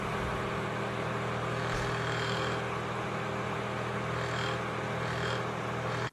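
Electric desk fan running, heard through a dynamic microphone as a steady whir with a low hum. This is the unwanted background noise the denoiser is sampling.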